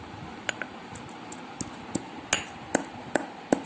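Pestle knocking in a stone mortar, pounding whole spices: cardamom pods, cinnamon and shahi jeera (black cumin). Sharp knocks come about two to three a second with a short ring, louder from about halfway.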